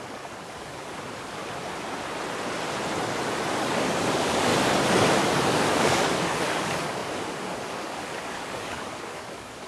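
Ocean surf: one long wash of a wave that builds to a peak about halfway through and then ebbs away.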